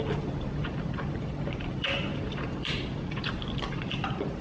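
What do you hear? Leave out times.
Chopsticks clicking and tapping against a bowl while noodles are picked up and stirred: about six short, sharp clicks spread out.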